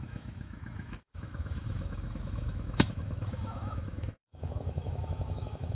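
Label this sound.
hoe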